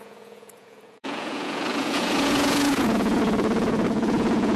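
Rally car engine fading as the car drives away, breaking off abruptly about a second in. Then another rally car approaches at high revs, its engine note growing loud within a couple of seconds and staying loud.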